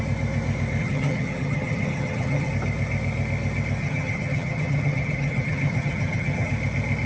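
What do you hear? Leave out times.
1979 Pontiac Trans Am's 403 Oldsmobile V8, bored .030 over with a mild cam and breathing through headers and Flowmaster mufflers, idling with a regular pulse as the car rolls slowly.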